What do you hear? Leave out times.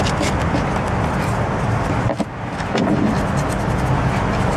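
Small scattered clicks and taps of steel pins, a plastic cup and wooden handle scales being handled on a workbench, over a steady background hum.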